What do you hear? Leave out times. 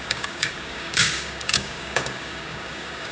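Small magnetic balls clicking and snapping against one another as a slab of them is handled and set in place. The clicks are scattered and irregular.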